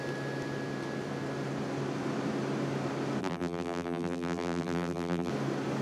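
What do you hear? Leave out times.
TIG welding arc burning on a steel tube with the welding machine running: a steady hiss over a low electrical hum.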